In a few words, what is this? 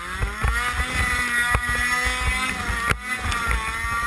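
snowmobile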